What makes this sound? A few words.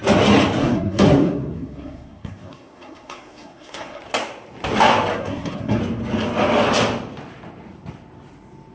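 desk drawer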